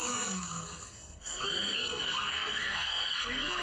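Recorded animal calls: a series of about three high, arching calls, beginning about one and a half seconds in.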